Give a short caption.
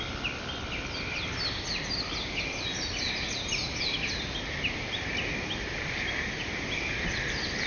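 Many small birds chirping in quick, high calls over a steady hiss of outdoor background noise.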